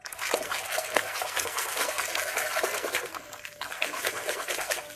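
A hand scrubbing a small plastic toy truck in a muddy puddle: steady splashing and sloshing of water, with a short lull about three and a half seconds in.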